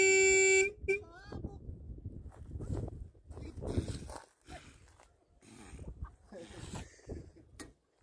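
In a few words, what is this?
car horn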